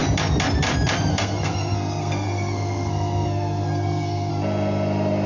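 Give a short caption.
Hotpoint WM63 front-loading washing machine with a heavily over-sudsed load, its drum motor winding down with a falling whine, which is typical of suds lock stopping a spin.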